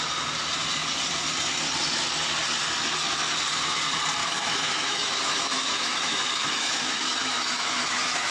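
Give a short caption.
Battery-powered Trackmaster toy engine with a high-speed motor running at speed on plastic track: a steady whirring and rattling of motor and gears.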